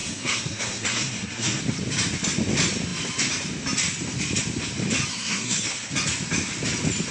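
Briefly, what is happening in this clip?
Freight train's gondola cars rolling past, their wheels clattering over rail joints in a dense, steady stream of clicks over a high hiss. The train is running under braking.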